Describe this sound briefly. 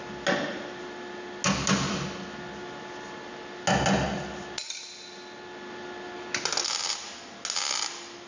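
MIG welder tack-welding a sheet-steel patch panel onto a car body.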